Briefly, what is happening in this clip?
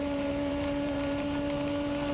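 Aussie Racing Car's engine at racing revs, heard from inside the cockpit.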